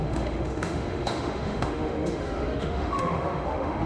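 Badminton rackets hitting a shuttlecock: a rally of sharp clicks at irregular spacing through the first three seconds, with a short squeak about three seconds in, over the echoing murmur of voices in a large sports hall.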